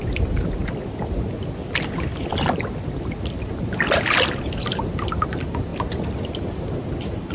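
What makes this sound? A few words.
ambience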